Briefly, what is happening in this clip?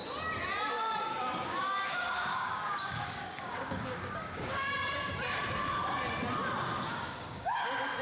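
Basketball being dribbled and bouncing on a gymnasium's hardwood court during live play, with voices of players, coaches and spectators calling out, echoing in the hall.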